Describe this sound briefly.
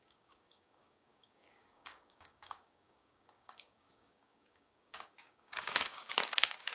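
Close-miked chewing of dried jujube slices: soft, scattered mouth clicks.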